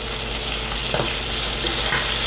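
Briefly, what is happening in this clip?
Soy-marinated chicken pieces sizzling as they fry in butter in a hot electric skillet set to 400°F.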